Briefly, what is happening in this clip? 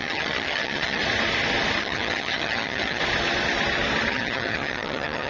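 Sawmill band saw running steadily, its blade ripping a teak beam lengthwise.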